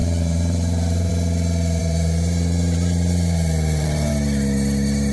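Lada Niva's engine held at high revs under heavy load as the off-roader churns through deep mud and water; the note sags slightly near the end.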